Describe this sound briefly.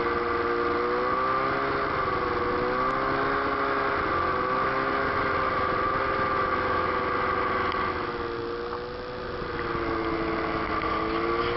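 Snowmobile engine running steadily while riding.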